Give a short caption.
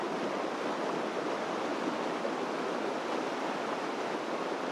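Steady, unbroken rush of running water from a stream.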